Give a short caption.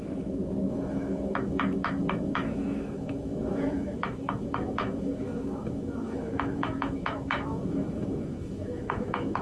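The back end of a liner brush tapping dots of white paint onto a painted door hanger: quick runs of four to seven light taps, repeated several times with short pauses between. A faint steady hum runs underneath.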